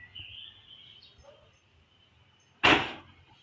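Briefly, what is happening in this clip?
Cloth-covered steel pot set onto a gas stove.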